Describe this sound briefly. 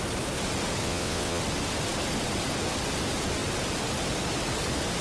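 Loud, steady rush of airflow and engine noise from an Aeronca Chief 11AC light plane in level flight. The sound is picked up by a camera mounted outside on the airframe, so it comes through as an even hiss with no distinct engine note.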